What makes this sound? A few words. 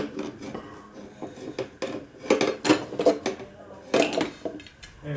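toolbox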